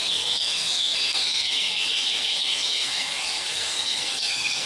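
Several songbirds singing at once, a busy tangle of short high chirps and trills, thickest in the middle, over a faint outdoor hiss.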